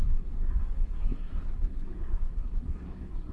Rue du Stade, Piney, France - Collège des Roises - Rue principale
Rue principale du collège des Roises (Piney)